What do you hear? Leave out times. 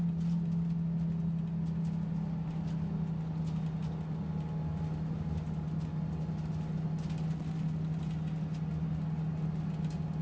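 Scania L94UB CNG bus with a ZF automatic gearbox, heard from inside the cabin while under way.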